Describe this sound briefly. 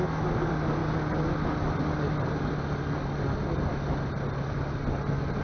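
Bajaj Pulsar RS200 single-cylinder motorcycle engine running under way with wind rush.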